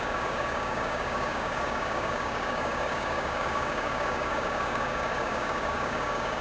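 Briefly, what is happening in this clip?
Automated side-loader garbage truck running at a standstill: a steady low diesel rumble with a constant whine over it.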